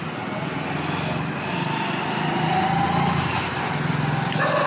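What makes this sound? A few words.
ambience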